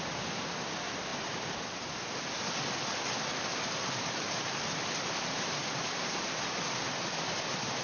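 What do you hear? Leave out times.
Muddy river water rushing over a headworks weir, a loud, steady noise of churning water.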